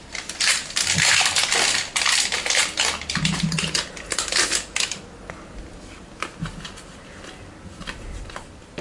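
Foil-plastic wrapper of a Magic: The Gathering Play Booster pack crinkling and being torn open for about five seconds, then only faint clicks of the cards being handled.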